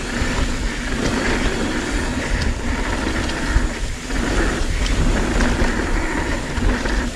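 Mountain bike riding down a dirt trail: tyres rolling over dirt and roots and the bike rattling, heard as a steady noisy rumble.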